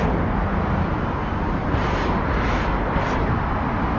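Steady city street noise of road traffic, a dense low rumble with a few brief hissy swells.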